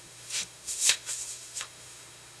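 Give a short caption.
Small rulers and a right-angle square being set down and slid into place on paper over a building board: a few light taps and scrapes.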